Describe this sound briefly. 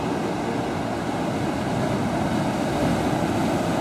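Surf breaking and washing over a shore of dark rounded stones, a steady rushing of waves and foam.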